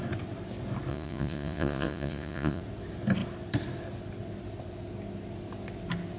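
A few scattered light clicks and taps of a brass pen fitting and wooden barrel being handled against the steel jaws of a vise, the sharpest about one and a half and three and a half seconds in, over a steady low hum.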